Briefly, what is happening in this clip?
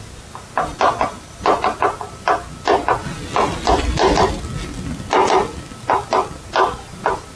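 Chalk writing on a blackboard: a quick, irregular run of short taps and scratches as each stroke of a word is drawn.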